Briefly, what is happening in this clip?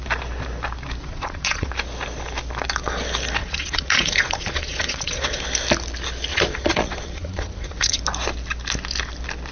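Close-miked mouth sounds of someone eating chicken biryani by hand: wet chewing and smacking of mouthfuls of rice and chicken, with a few sharp clicks.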